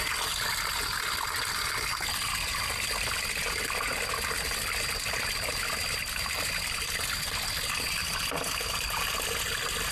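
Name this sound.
water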